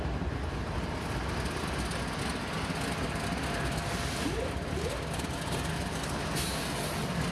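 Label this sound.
diesel locomotive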